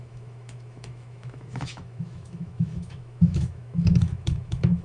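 Kittens playing: light scattered clicks and taps of paws and toys, then a run of loud dull thumps and knocks for about two seconds past the middle, over a steady low hum.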